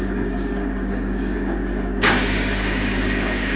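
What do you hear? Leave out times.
Washing machine running with pop-it toys in the drum.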